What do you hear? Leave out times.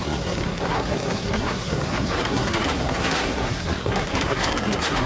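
Wind rushing over the microphone of a moving motorbike.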